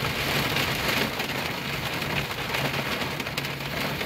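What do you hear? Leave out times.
Rain falling on a car windshield: a steady, even patter of drops. A low steady hum runs underneath.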